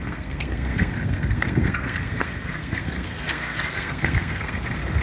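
Bicycle being ridden over a rough, potholed gravel road: tyres rumbling and crunching on the loose gravel, with irregular small knocks and rattles as it jolts over the bumps.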